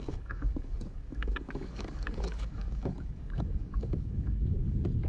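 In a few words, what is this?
wind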